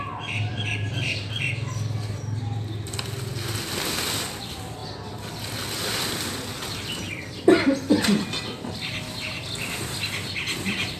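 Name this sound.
dough patting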